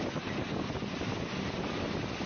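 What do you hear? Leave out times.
Inside a moving bus in heavy rain: the bus engine drones steadily under a wash of rain and road noise.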